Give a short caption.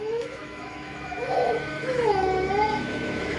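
A small child crying in several wails that rise and fall, with electric hair clippers buzzing steadily underneath.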